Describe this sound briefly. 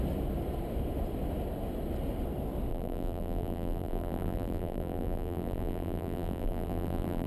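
Steady road and engine noise of a car cruising on a highway, heard from inside the cabin.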